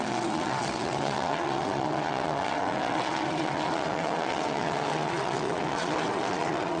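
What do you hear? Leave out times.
Several winged sprint cars' V8 engines running at once in a race, their pitch rising and falling as the drivers lift and get back on the throttle through the turns.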